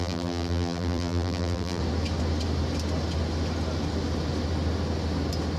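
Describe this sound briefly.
Steady in-flight noise inside a Boeing 737 flight deck.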